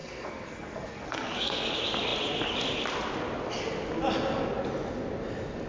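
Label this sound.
jump rope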